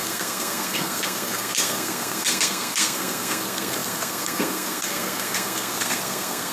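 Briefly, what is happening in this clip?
Dell Latitude D630 touchpad buttons clicking.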